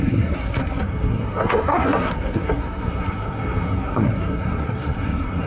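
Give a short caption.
KTM dirt bike being rolled down a loading ramp off a pickup truck bed: a few light clicks.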